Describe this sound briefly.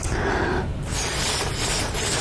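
Wet licking and sucking mouth sounds on two twist-pop lollipops held together, picked up close to the microphone. They come in about five bursts with short pauses between.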